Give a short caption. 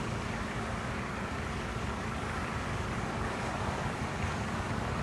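Truck engine running steadily under load, driving the hydraulics of a truck-mounted articulated knuckle-boom crane as its three hydraulic boom extensions telescope out, with a steady low hum.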